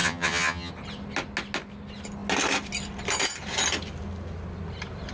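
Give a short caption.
Steel spanner and pliers clinking and scraping on the lead terminal clamps of a truck battery: three runs of quick metallic clicks, the last with rasping scrapes. A steady low hum continues underneath.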